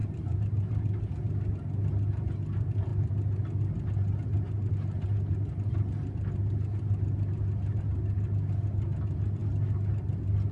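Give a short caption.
A 1984 Parnall tumble dryer running: a steady low hum from its motor and fan, unchanging throughout.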